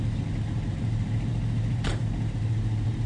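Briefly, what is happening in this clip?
1963 Chevrolet C20 pickup's engine idling steadily.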